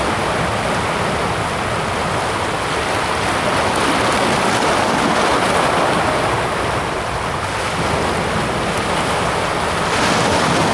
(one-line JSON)
{"title": "大屯溪, Tamsui Dist., New Taipei City - Stream to the sea", "date": "2016-11-21 16:24:00", "description": "On the coast, Sound of the waves, Stream to the sea\nZoom H2n MS+XY", "latitude": "25.24", "longitude": "121.45", "timezone": "Asia/Taipei"}